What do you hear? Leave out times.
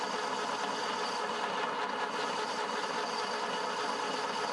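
Small metal lathe running steadily with an even motor whine while a phosphor bronze bush is parted off the bar.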